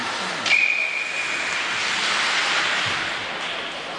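A hockey referee's whistle: one steady blast about a second long, starting under a second in right after a sharp knock, over the steady hiss of rink and crowd noise.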